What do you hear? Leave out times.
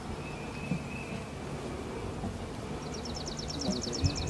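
Honey bees buzzing in flight around a freshly installed hive.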